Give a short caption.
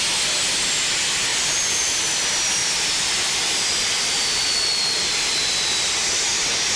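Gas-turbine-powered modified pulling tractor running flat out with a loud, steady high turbine whine.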